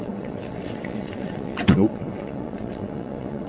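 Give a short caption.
Steady background noise inside a car.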